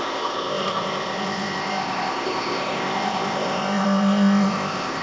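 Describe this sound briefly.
Virutex CE223X electric planer-sander running at full speed on a door edge with a dust extractor hooked to it, a steady high whine.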